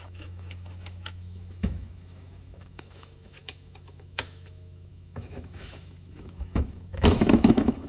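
Hands handling plastic parts in a car's engine bay: scattered light clicks and knocks over a steady low hum, with a louder stretch of clattering and rustling near the end.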